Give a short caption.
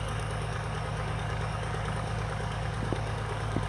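Restored Case 930 Comfort King tractor's engine running steadily as the tractor is driven slowly over snow.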